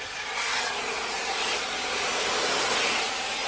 Sound effects > Other mechanisms, engines, machines
Car vacuum being used on car interior.